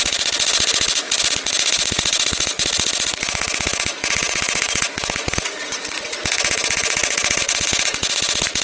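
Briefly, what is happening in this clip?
A steady hiss.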